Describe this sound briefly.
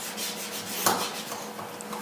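Rubber eraser rubbing graphite off paper in quick back-and-forth strokes.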